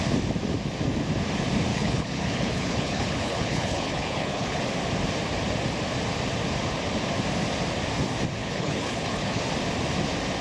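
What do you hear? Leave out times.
Steady rushing wind noise on the microphone, dense and low, with no distinct events.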